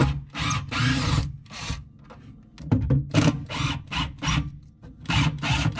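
Makita cordless driver backing long screws out of the top of a wooden kitchen cabinet, running in many short stop-start bursts. There is a brief lull about two seconds in.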